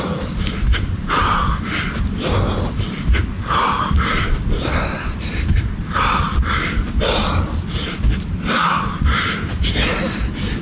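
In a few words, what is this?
breathing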